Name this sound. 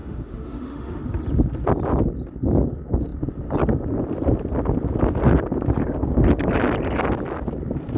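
wind noise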